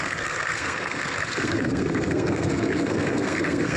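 Steady wind and road noise of a moving bicycle ride, with a louder low rumble coming in about one and a half seconds in.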